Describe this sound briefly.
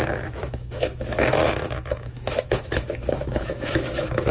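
A cardboard mailing box being handled and opened by hand on a desk: irregular scraping, tearing and rustling of cardboard and paper, with sharp knocks as the box is set down and moved.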